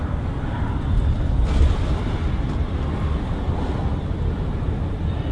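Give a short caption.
Wind rumbling on the microphone: a steady low noise with no clear events in it.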